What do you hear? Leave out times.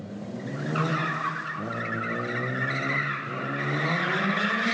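BMW E36 coupe doing donuts.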